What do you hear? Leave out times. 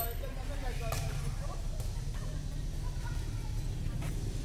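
Rally sounds from a game of air volleyball, played with a light inflatable ball: a few faint, sharp taps as players hit the ball.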